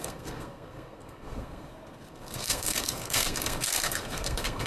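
Foil wrapper of a Panini Prizm Football hobby pack being torn open and crinkled by hand: a few short rips and rustles about two and a half to four seconds in, the loudest near four seconds.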